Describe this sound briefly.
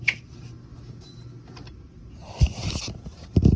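Inkjet all-in-one printer working.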